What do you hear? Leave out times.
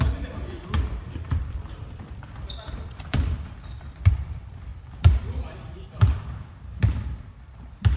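Basketball dribbled on a hardwood gym floor.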